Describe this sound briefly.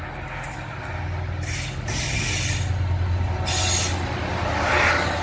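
TransPennine Express passenger train running into the station and passing close by.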